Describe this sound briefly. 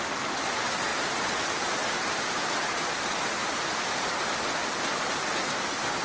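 Steady rain falling on open ground, an even hiss of many drops that keeps up without a break.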